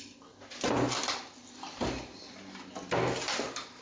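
Three short thuds about a second apart, the middle one the deepest.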